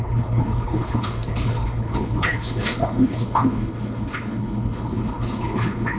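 Soft rustling and small handling clicks as ultrasound gel is wiped off the belly with a towel, over a steady low electrical hum.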